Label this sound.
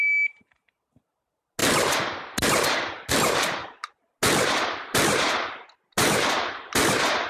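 shotgun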